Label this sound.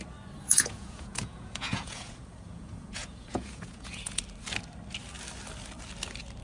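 slime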